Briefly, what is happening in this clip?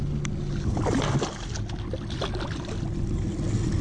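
A hooked largemouth bass thrashing and splashing at the water's surface as it is reeled in to the boat and lifted out, over a steady low rumble.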